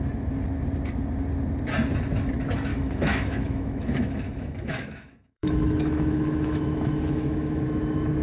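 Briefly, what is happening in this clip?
Steady hum of an engine running.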